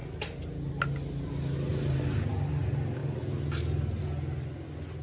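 Low engine rumble of a passing motor vehicle, swelling to its loudest a couple of seconds in and then fading.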